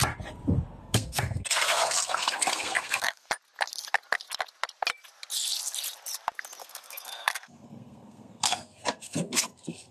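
A run of cooking sounds: a knife chopping a karlang root on a wooden board with knocks, then water pouring over the roots in a pot with a hiss, then knocks as a metal lid is set on the pot.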